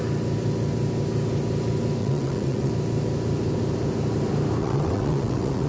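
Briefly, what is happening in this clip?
Air compressor running steadily with the hiss of an airbrush spraying paint.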